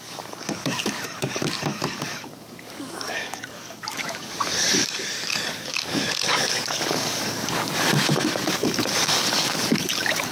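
Irregular knocks and clatter of fishing tackle being handled on a kayak, a rod and reel lifted and moved about, growing busier and louder through the second half.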